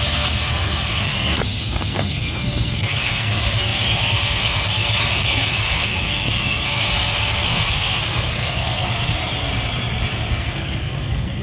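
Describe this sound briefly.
Electric angle grinder with a cutting disc running with a steady whine and hiss while the brass ball of a ball valve is ground against the disc, deepening the slot that the valve stem must engage.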